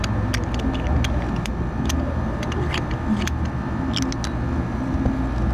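Scattered small, sharp clicks and taps at irregular spacing as a wristwatch's unscrewed case back is lifted off and handled and tweezers touch the movement, over a steady low hum.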